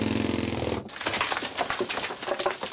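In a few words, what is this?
pick axe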